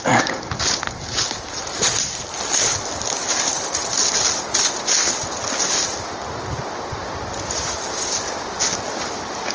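Footsteps crunching and rustling through dry leaf litter, a run of irregular crackles that thins out and goes quieter about six seconds in.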